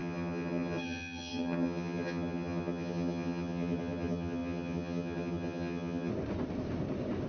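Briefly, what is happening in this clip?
A train running, a loud steady rumble with wheel clatter on the rails.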